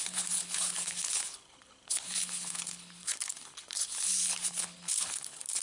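Paper rustling and crinkling as the pages and pockets of a handmade paper journal are turned and handled. Under it a cell phone buzzes, a low hum about a second long that repeats every two seconds.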